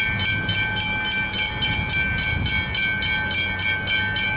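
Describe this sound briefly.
Westinghouse Hybrid level-crossing bells start up suddenly and ring continuously in a rapid, even run of ringing strokes. They are the warning that a train is approaching the crossing.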